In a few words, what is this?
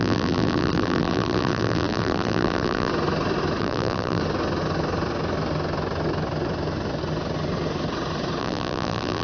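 tractor engine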